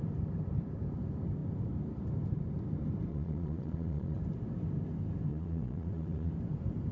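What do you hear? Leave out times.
Cabin noise of an Airbus A319 in its initial climb just after takeoff, heard from a window seat over the wing: the engines under climb power and the rushing air make a loud, steady low rumble.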